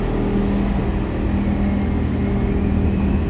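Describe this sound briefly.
Charleroi Metro light-rail tram pulling out of an underground station and running away down the track: a steady motor hum over the rumble of wheels on the rails, with a few clicks late on.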